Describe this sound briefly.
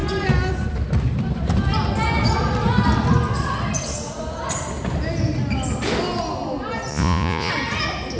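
A basketball bouncing on a hardwood gym floor again and again as players dribble, with indistinct players' calls and voices echoing in a large hall.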